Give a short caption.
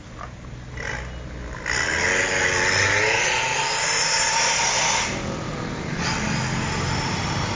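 Daihatsu Gran Max van with an aftermarket 'Jetbus' muffler pulling away.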